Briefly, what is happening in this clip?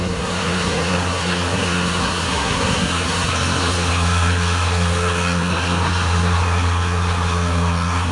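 Bobcat S130 skid-steer loader's diesel engine running steadily as it works.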